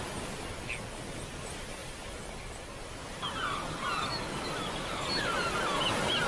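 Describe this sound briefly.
Steady ocean surf washing around the pier.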